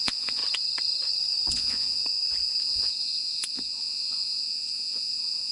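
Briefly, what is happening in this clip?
A steady chorus of summer-night insects trilling without a break, high-pitched and loud.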